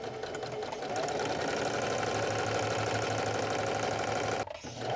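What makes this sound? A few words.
sewing machine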